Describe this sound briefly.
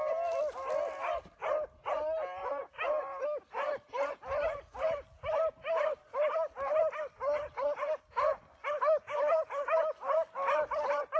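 Several beagles giving tongue on a scent trail: fast, overlapping barks and bawls in a near-continuous chorus.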